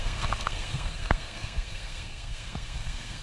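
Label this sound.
boat engine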